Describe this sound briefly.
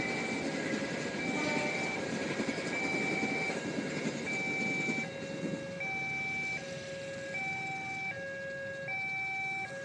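Level-crossing warning alarm sounding a slow alternating two-tone chime throughout.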